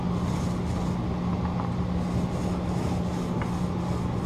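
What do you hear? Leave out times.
Small paint roller being worked back and forth over a door's rails, giving faint rubbing strokes over a steady low hum.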